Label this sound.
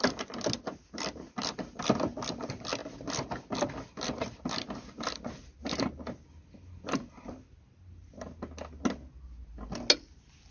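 ratchet wrench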